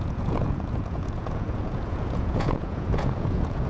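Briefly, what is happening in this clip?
Wind rushing over a bike-mounted camera's microphone along with tyre noise on the road, broken by scattered sharp clicks and rattles.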